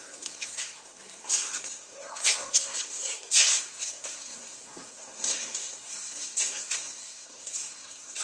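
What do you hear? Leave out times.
Rapier blades clicking and clashing in a fencing bout, with scuffs of footwork.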